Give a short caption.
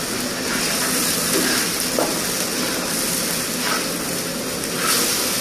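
Thick spiced gravy sizzling in a black kadhai as a perforated steel spoon stirs it, with a few light knocks of the spoon against the pan.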